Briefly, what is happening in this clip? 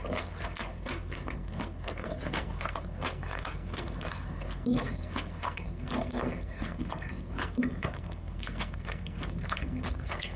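Close-miked chewing of a crunchy pickled-vegetable salad with herring: a steady run of small crunches and wet mouth clicks.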